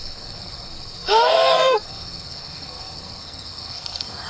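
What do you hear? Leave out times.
A gagged woman's muffled crying: three short strained wails through the gag.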